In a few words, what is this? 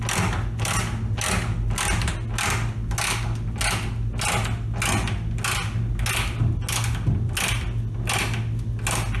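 ratcheting screwdriver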